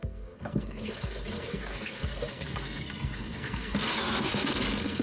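Water splashing into a stainless steel sink and colander. About four seconds in it turns into a much louder rush as soaked red beans and their soaking water are poured from a plastic tub into the metal colander.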